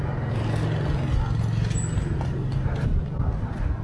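A low, steady engine hum running nearby, fading near the end.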